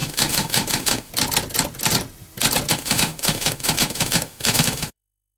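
Typewriter keys striking in a quick run of clicks, several a second, with a short pause about halfway through. The typing stops abruptly about four and a half seconds in.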